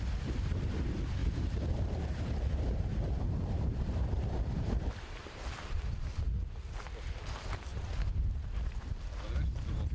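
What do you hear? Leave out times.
Strong wind buffeting the microphone in a steady low rumble, over the wash of choppy lake water.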